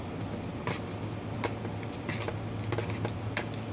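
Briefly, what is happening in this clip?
A metal spoon clicking and scraping against plastic containers as spring onions are pushed into a tub of broth: a handful of sharp clicks over a steady low hum.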